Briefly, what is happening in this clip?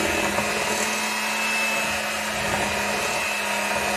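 Hamilton Beach electric hand mixer running at a steady speed, its beaters mixing flour into cake batter in a glass bowl.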